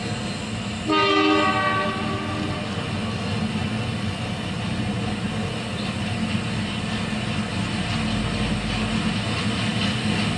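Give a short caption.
48 class diesel locomotive engine running steadily and growing louder as the stock train approaches.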